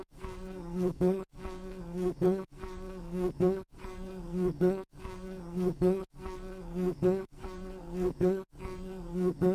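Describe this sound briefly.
A fly buzzing.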